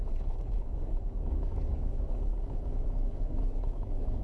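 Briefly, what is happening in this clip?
Off-road 4x4 vehicle driving slowly over sand and rock: its engine runs under load with a heavy low rumble, the pitch rising and falling as the revs change. Scattered rattles and knocks come from the vehicle as it bumps over the rough track.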